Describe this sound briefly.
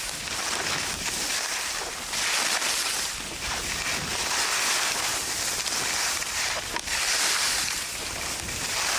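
Wind rushing and buffeting on the camera microphone during a ski run downhill, mixed with the hiss of skis sliding over packed snow. The rush is steady.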